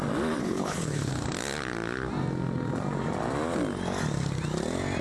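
Motocross bike engines revving up and backing off again and again as riders work the throttle around the dirt track, over a steady low rumble of more bikes.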